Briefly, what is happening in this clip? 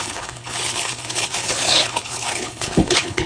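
Paper and plastic packaging crinkling and tearing as a box of yellow cake mix is opened.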